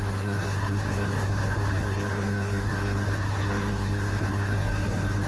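Steady running water from a reef aquarium's sump system, with the even low hum of its pumps and equipment underneath.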